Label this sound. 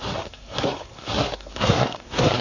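footsteps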